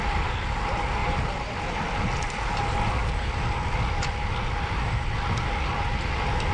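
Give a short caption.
Wind buffeting the microphone of a handlebar-mounted camera on a road bike in motion, with the rush of tyres rolling on concrete: a loud, steady, fluttering rumble, with a faint steady tone underneath.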